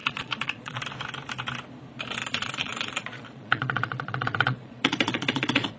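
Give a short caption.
Fast, continuous typing on a Yeyian Spark mechanical keyboard with linear Otemu Red switches lubricated with low-viscosity silicone.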